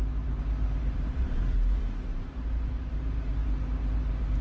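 Car engine idling steadily at about 750–790 rpm with the car standing still, heard from inside the cabin as a steady low rumble.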